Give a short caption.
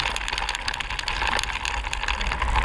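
Riding noise of a mountain bike on a stony gravel track, picked up by a camera on the bike: a continuous, irregular rattle and clatter over the stones, with a constant low rumble.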